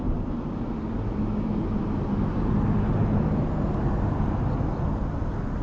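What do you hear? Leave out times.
Road traffic: cars passing in the next lane, a steady rumble of engines and tyres on the road.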